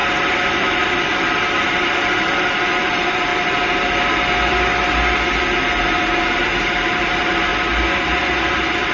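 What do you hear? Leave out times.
Steady hum of running factory machinery: several steady tones over a hiss.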